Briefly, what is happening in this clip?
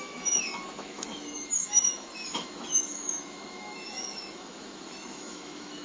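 Keio 7000 series field-chopper electric train running.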